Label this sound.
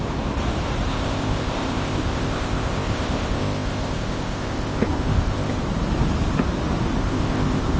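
ocean waves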